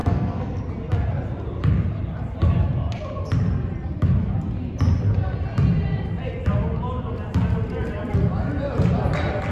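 A basketball dribbled on a hardwood gym floor, its bounces landing about one and a half times a second and echoing in the hall, under spectators' chatter.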